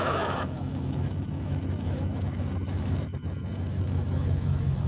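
Engine of a slammed Dodge Ram pickup running steadily at low revs as the truck rolls slowly past close by.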